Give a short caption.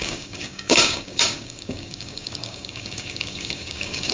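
Metal spatula scraping and clacking against a metal wok while stir-frying carrot and cucumber strips in spice paste, over a low sizzle.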